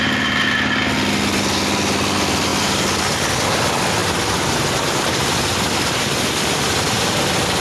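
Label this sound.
wood crusher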